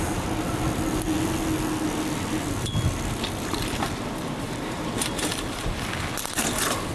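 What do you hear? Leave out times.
Bicycle riding over pavement.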